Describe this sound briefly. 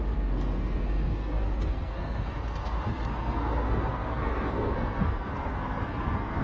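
Wind rushing over the microphone of a camera on a moving bicycle, a steady low rumble, with city road traffic, cars running close alongside.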